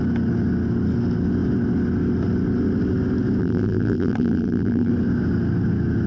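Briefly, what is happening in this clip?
Snowmobile engine running steadily under way, heard from on board the sled.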